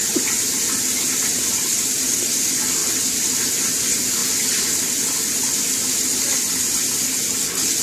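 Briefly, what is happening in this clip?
Kitchen faucet running a thin, steady stream of water into a stainless steel sink.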